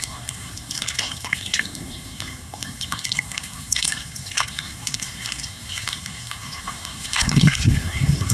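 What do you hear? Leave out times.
Water splashing and dripping in a steel bowl as whole fish are rubbed and washed by hand, in short irregular splashes.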